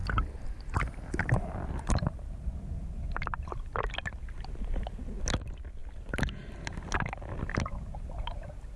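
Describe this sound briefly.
Water sloshing and gurgling around a waterproof camera housing as a freediver kicks at the surface and goes under, with many sharp clicks and pops.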